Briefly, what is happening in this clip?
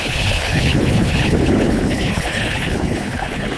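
Wind gusting across the camera microphone: an uneven rushing rumble that rises and falls.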